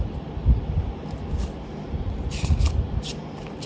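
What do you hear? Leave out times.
Paper leaflets and card inserts being handled and unfolded.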